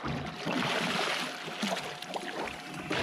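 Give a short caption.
Hooked shark thrashing at the surface beside the boat, splashing water in several irregular surges.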